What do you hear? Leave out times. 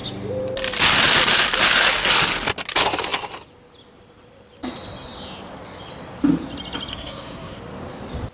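A low steady hum.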